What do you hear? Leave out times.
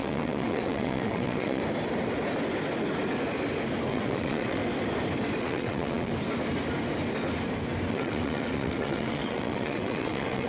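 Double-stack intermodal well cars rolling past at speed: a loud, steady rumble of steel wheels on rail, with scattered clicks from the wheels running over the track.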